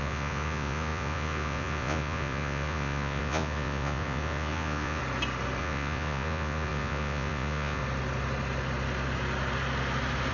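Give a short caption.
CAT E120B hydraulic excavator's diesel engine running steadily with a deep, even hum.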